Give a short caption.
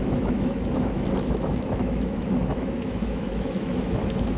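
Steady wind rush buffeting the microphone of a handlebar-mounted camera on a racing bicycle at speed, with a low rumble from the road and tyres.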